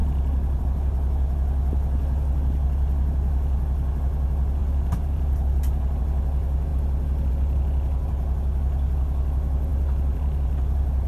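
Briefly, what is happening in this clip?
Fishing boat's engine running steadily, a low drone that does not change.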